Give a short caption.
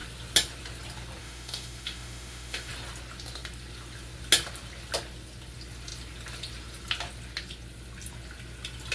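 Metal skimmer scraping and knocking against a steel wok as fried potato cubes are scooped out of the oil: scattered clicks and taps.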